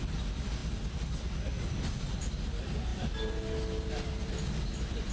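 Tram rolling along its track at speed, a loud steady low rumble of wheels on rail. A brief whining tone rises over it about three and a half seconds in, lasting about a second.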